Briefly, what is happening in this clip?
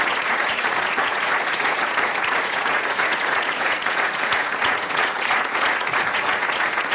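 Studio audience applauding steadily, a dense patter of many hands clapping at the close of the show.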